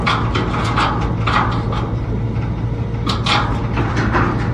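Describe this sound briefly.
Irregular scuffing and rustling as a cheetah leaps up against a man and the wire-mesh fence, in two bursts of activity, over a steady low hum.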